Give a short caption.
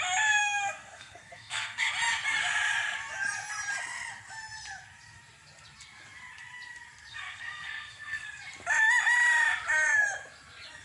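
Gamefowl roosters crowing repeatedly.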